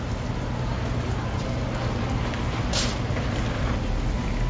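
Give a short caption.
Supermarket background noise.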